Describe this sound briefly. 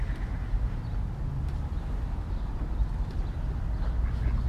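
Ducks quacking, over a steady low rumble.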